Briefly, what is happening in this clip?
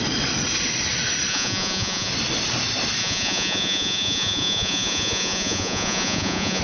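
Double-stack intermodal freight train's well cars rolling past, their wheels squealing in several high-pitched, shifting tones over the steady running noise.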